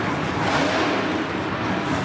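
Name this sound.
monster truck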